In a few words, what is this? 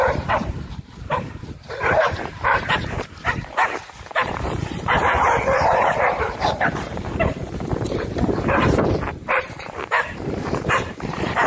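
dog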